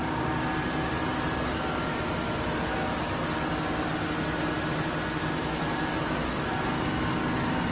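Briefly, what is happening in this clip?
Heavy truck diesel engine running steadily, a low rumble with a constant hum of several steady tones.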